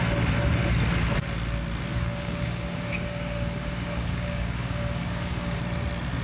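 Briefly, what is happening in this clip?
Farm tractor's diesel engine running steadily as it tows a trailer along a road, heard up close from the trailer.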